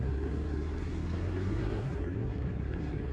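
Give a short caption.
Dirt bike engine running under way on a trail ride, its note shifting in pitch a couple of times as the throttle changes.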